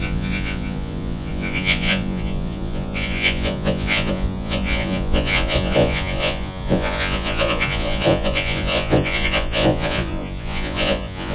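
A kitten pawing and scratching at a wooden cabinet top and the wooden holder beside it: irregular clicks and scrapes of claws on wood. They start about one and a half seconds in and come thickest in the middle.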